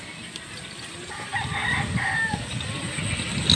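A rooster crows about a second in. Under it a low rumble comes in and stays the loudest sound.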